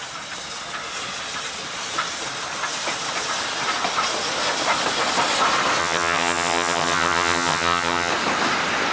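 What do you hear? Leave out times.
Steam locomotive Rx207 and its wooden passenger carriages rolling past close by.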